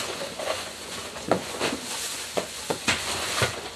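Rubber work boots being pulled on and stepped in: irregular rustling and scuffing with several short, light knocks.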